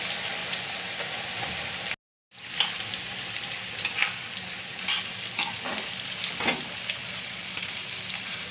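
Sliced onions sizzling in hot oil in a kadhai. The sound drops out briefly about two seconds in. After that, a metal spatula scrapes and clicks against the pan as the onions are stirred.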